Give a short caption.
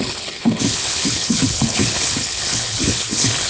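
Shredded cabbage with onions and garlic sizzling in oil in a pan, with a spatula scraping and knocking against the pan as it is stirred over and over.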